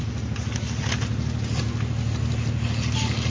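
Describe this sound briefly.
Komodo dragon tearing and biting into a wild boar carcass in mud.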